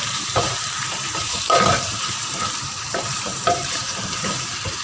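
Chicken pieces with tomato frying in oil in a square nonstick pan, sizzling steadily while a wooden spatula stirs them and knocks against the pan several times. The loudest knock comes a little under two seconds in.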